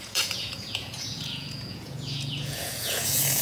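Sharp clicks and cracks of cooked crayfish shells being broken and peeled by hand while eating, followed near the end by a soft hissing suck. Birds chirp in the background.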